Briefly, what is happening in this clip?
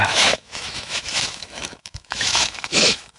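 Dry leaves and twigs rustling and crunching in repeated bursts as they are handled and laid on a small burning tinder bundle.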